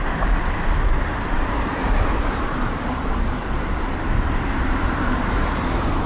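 Street traffic: cars driving past on the road close by, a steady wash of tyre and engine noise with a low rumble underneath.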